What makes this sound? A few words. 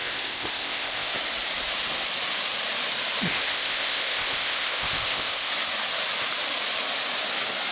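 water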